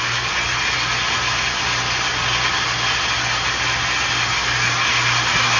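1-horsepower cast-iron shallow well jet pump running steadily, a motor hum under a hiss, growing slightly louder as it builds pressure toward the pressure switch's cut-out.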